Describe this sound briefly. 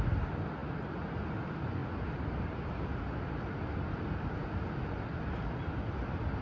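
Steady low rushing noise of open-air ambience.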